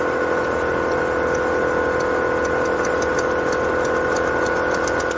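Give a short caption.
Small hovercraft's engine and fans idling steadily.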